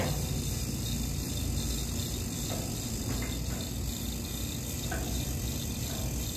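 A steady high hiss, with a few faint short clicks or knocks scattered through it.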